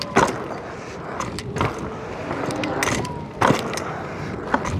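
Varla Eagle One 2.0 electric scooter landing after jumps off a curb, its hydraulic spring suspension taking the hits: two sharp clunks about three seconds apart, the second the louder, with smaller rattles and clicks between.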